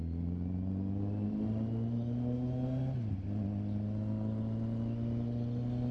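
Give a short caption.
Kawasaki Z900's inline-four engine pulling the motorcycle along.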